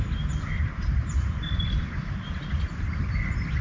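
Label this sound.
bird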